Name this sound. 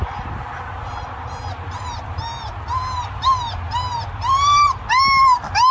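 puppy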